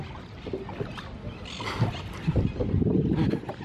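Rowing-boat oars dipping and splashing in lake water, with scattered knocks and a louder splash-like burst about two seconds in.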